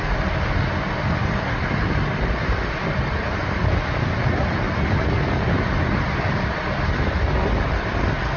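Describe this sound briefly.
Large mobile crane's diesel engine running steadily, a low continuous rumble with gusts of wind noise on the microphone.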